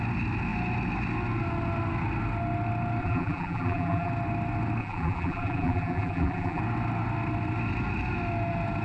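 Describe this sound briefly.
Snapper Pro SS100 36-inch stand-on mower running steadily while mowing grass: a constant engine drone with a steady high whine over it.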